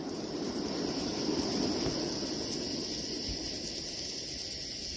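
Crickets chirping in a fast, even pulse over a low background hiss.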